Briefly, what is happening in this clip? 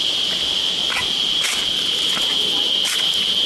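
Steady, high-pitched drone of insects, with scattered footsteps and scuffs on rock and dry leaves and a few sharper knocks.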